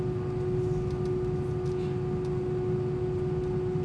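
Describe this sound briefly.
Cabin noise inside an Airbus A320 taxiing on the ground, its engines at idle: a low rumble with a steady hum that holds one pitch throughout.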